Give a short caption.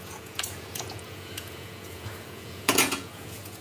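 A cooking utensil clinking and scraping against a pan as potato curry is stirred: irregular knocks and scrapes, some much louder than others.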